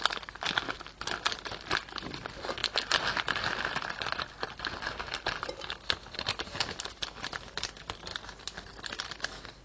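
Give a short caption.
Plastic piping bags crinkling and rustling as they are handled and squeezed, with many small crackles and clicks.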